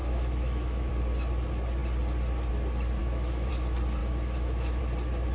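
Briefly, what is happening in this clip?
A steady low hum with a thin whine from a running kitchen appliance, under faint scattered clicks and rustles of fingers spreading brown sugar over cut acorn squash halves on a metal baking tray.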